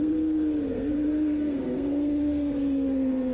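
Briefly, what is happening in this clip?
Kawasaki ZX-6R 636's inline-four engine at high revs.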